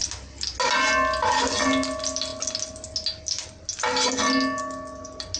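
Two metallic knocks of a kitchen utensil against the frying pot, about three seconds apart, each ringing on like a bell and slowly fading, over a faint sizzle of the oil.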